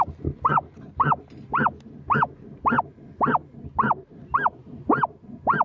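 A hunting dog barking steadily inside an earth (burrow), just under two barks a second, each bark rising and falling in pitch. This is a dog baying at its quarry underground in vénerie sous terre, which tells the diggers where the animal is held.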